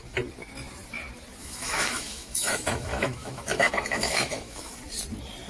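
Ceramic plates clinking against one another as they are handled on a stack, a scatter of short clinks with the sharpest ones about three and a half seconds in.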